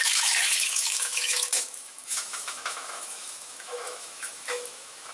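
Water poured from a glass measuring jug into a pan of masala, splashing steadily for about two and a half seconds. A sharp knock follows, then a wooden spatula quietly stirring the watery mixture in the pan.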